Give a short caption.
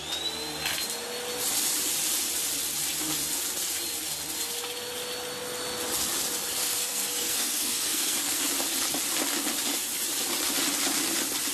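Bissell upright vacuum cleaner: a single click.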